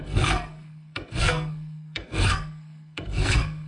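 An 8-inch double-cut hand file rasping along the bevel of a steel lawn mower blade clamped in a vise: four long, even sharpening strokes, about one a second. A low hum lingers between strokes.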